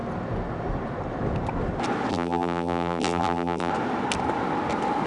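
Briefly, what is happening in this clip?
Low rumble of a car driving, heard from inside the cabin.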